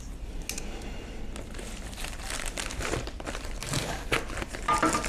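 A white mailing envelope being cut open with a folding multitool and then torn open by hand: a sharp click about half a second in, then crinkling and tearing of the envelope material, busiest near the end.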